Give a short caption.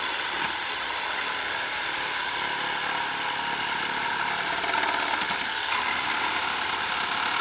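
Reciprocating saw with a Bosch 10/14 TPI demolition blade running and cutting through pallet boards.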